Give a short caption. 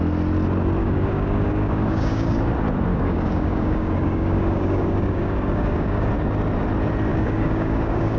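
Aveta Ranger 110 motorcycle's small single-cylinder engine heard from the rider's helmet while riding.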